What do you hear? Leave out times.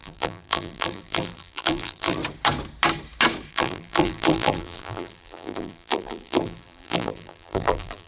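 Knocking on a bamboo house frame as a crossbeam is driven into its joint.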